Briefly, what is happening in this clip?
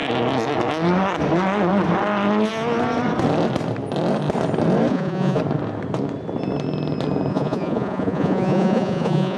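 Turbocharged four-cylinder World Rally Car engines, led by Subaru Impreza WRCs, revving hard as the cars slide through the turns. The pitch rises and falls sharply again and again with throttle and gear changes, with sharp cracks along the way.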